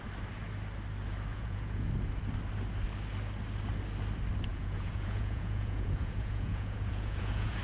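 Wind buffeting the microphone in a steady low rumble, over the hiss of choppy sea water.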